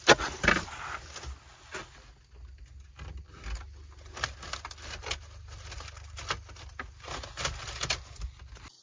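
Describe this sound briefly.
Irregular clinks, scrapes and rustles of hands-on building work.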